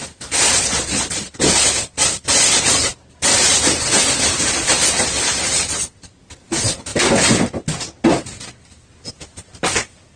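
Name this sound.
rummaging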